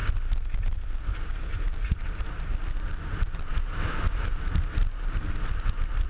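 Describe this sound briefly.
Downhill mountain bike rolling over a rocky dirt trail: steady wind buffeting on the action camera's microphone, with the clatter and rattle of the bike bouncing over stones and bumps.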